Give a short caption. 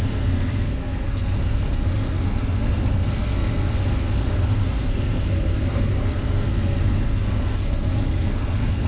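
Claas Lexion 8700 combine harvester running steadily under load while harvesting rice: a constant deep drone of engine and threshing machinery, heard from the cab.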